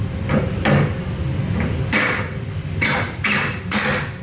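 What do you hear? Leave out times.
Irregular metallic knocks and clinks of the steel parts of an RB pulling tool being handled, fitted and tapped at a bench vise. A steady low shop hum runs underneath.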